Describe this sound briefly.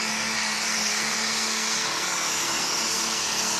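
Diesel pulling tractor at full throttle under heavy load while it drags a weight-transfer sled. The engine note is loud and held near steady, with a harsh high hiss over it.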